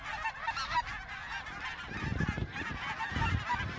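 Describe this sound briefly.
A large flock of snow geese calling overhead: a dense, continuous chorus of many overlapping high-pitched calls.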